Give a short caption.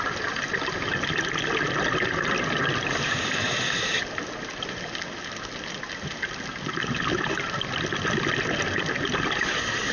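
Underwater scuba breathing through a regulator, picked up by the camera in its housing.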